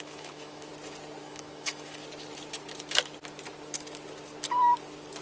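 Clear plastic binder sleeves crinkling, with scattered light taps and clicks as photocards are slid into the pockets. A brief higher tone sounds about four seconds in, over a faint steady hum.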